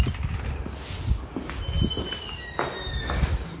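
Footsteps and phone-handling rumble from someone walking while filming, with irregular low thumps. In the middle, a few faint thin high tones sound together for about a second and a half.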